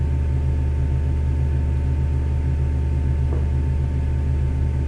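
Steady low hum with a faint steady high tone above it, unchanging throughout: the constant background noise of the recording setup, with no speech.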